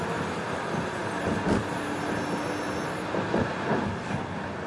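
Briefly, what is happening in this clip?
Steady road and engine noise heard from inside a moving car: tyres on asphalt and the engine under light cruise.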